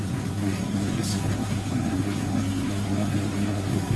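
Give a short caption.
A steady low mechanical hum over masala frying in a pot on a gas stove.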